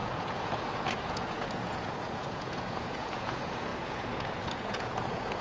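Model railway passenger cars rolling along the track: a steady rushing wheel noise with scattered small clicks, and one sharp click about a second in.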